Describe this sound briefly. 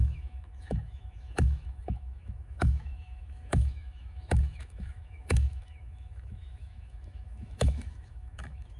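Large Iron Mistress replica bowie knife chopping into a tree branch laid on a stump.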